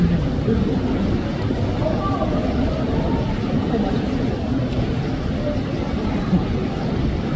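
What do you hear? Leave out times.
Crowd of onlookers talking at once, a steady babble of many indistinct voices.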